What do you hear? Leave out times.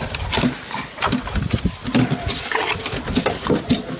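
A Lithuanian hound biting, shaking and knocking a hollow plastic canister about: irregular hollow plastic knocks and crunches.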